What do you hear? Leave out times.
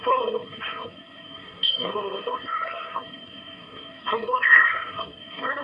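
Cats meowing in a quick, chatty run of about eight short calls that rise and fall in pitch, with brief pauses between them.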